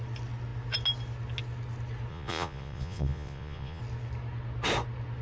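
Two short puffs of breath about two seconds apart, blowing excess mica powder off freshly powdered soft-plastic swimbaits, over a steady low hum.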